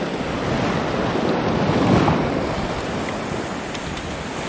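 Surf washing and foaming over coastal rocks, with wind buffeting the microphone; the wash swells to its loudest about two seconds in.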